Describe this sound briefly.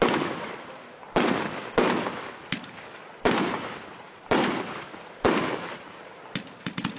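Startrade Showbox L5 firework compound cake firing.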